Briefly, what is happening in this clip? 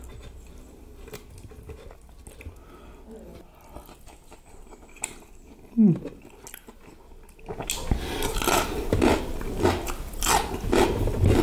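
Close-up mouth sounds of someone chewing crispy fried chicken and rice, with wet smacks and crunches.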